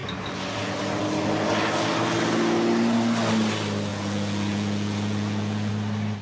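An engine running with a steady drone; its pitch rises a little midway, and it drops away suddenly about a second before the end.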